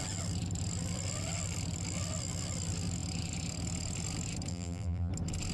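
Boat motor running steadily: a constant low hum with a faint high whine over it.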